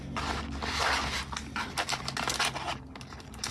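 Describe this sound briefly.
Clear tape being torn and peeled off a cardboard doll-box insert, with plastic packaging crinkling in irregular rustles.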